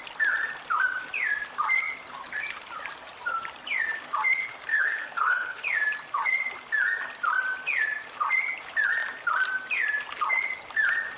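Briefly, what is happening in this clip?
Female straw-headed bulbul calling in a long unbroken rapid run ("ropel").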